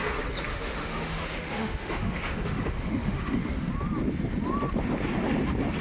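Wind buffeting the microphone over sea surf washing on a pebble beach, with a few faint distant voices.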